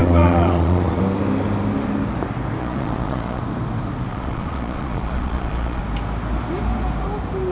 Embassy of the Russian Federation - "Stop Putin, Stop the War!"
England, United Kingdom